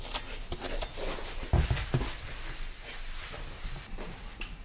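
Paper towel rubbing and wiping, first along a knife blade and then across a wooden chopping board, with a low thump a little under two seconds in.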